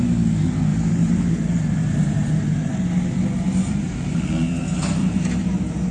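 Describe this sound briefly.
Rally2 cars' 1.6-litre turbocharged four-cylinder engines running at low speed.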